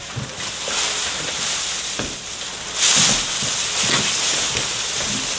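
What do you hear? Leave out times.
A steady hiss, strongest in the treble.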